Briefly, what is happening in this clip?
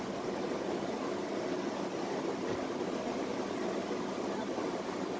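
Tatra T3SU tram running on its rails, heard from inside the car: a steady rumble of wheels and running gear.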